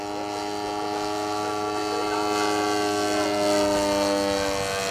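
Engine and propeller of a radio-controlled scale model McDonald Fly Baby droning steadily in flight. It grows louder as the plane comes closer, and the pitch drops slightly near the end as it passes.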